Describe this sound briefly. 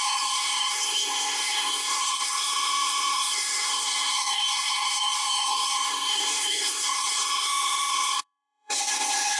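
Crown electric router running at full speed, its bit planing across a walnut-and-epoxy slab on a sliding sled: a steady high whine that steps slightly up and down in pitch as the bit takes load.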